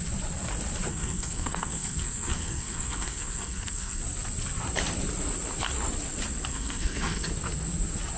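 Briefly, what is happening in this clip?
A steady high-pitched insect drone, like crickets, runs under footsteps brushing through tall grass.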